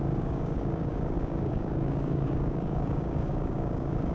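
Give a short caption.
Harley-Davidson Sportster V-twin engine running at a steady speed while riding, with a low rumble and road and wind noise.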